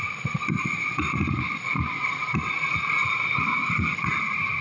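Rushing whitewater from a raft running river rapids, a steady hiss, with about five sharp knocks and many muffled low thumps from paddling in the raft.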